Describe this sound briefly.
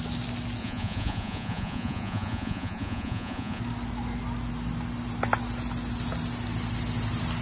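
Steady sizzling of food in a hot pie iron sprayed with cooking oil.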